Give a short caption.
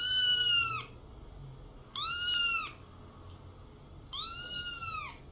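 Domestic cat meowing.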